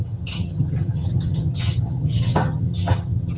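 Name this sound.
cat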